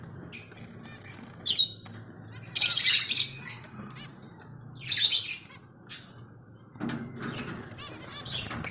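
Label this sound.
finch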